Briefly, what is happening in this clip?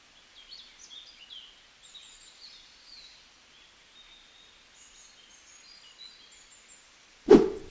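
Small birds chirping faintly and intermittently over a quiet outdoor background.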